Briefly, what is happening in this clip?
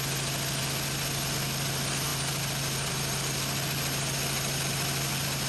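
Helicopter in flight heard from inside the cabin: a steady, loud drone of engine and rotor, with a strong low hum under a constant hiss.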